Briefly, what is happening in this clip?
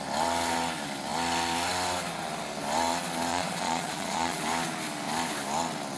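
Brush cutter's small engine running at high revs.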